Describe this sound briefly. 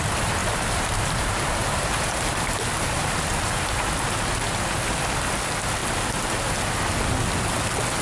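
Steady rain falling, an even hiss of many drops, with a few brief low rumbles mixed in.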